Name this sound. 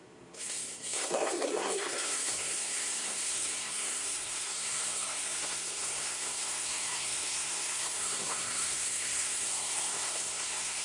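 plasma cutter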